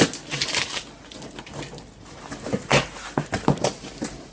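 Cardboard box being torn open by hand: tearing and scraping of cardboard, a sharp snap about three seconds in, then a few lighter knocks and clicks of cardboard.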